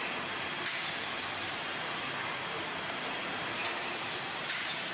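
Toilet-roll packaging machinery (wrapper and bundler) running in a factory hall: a loud, steady mechanical noise with a few faint sharp clicks.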